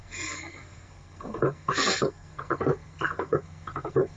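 An irregular run of light clicks and taps, several a second, starting about one and a half seconds in, with a brief breath or rustle among them.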